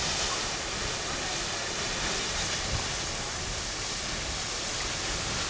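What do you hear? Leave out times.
Grand Geyser erupting: a steady rushing of water and steam, like a waterfall.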